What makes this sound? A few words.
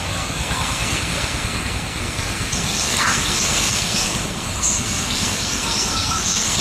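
bird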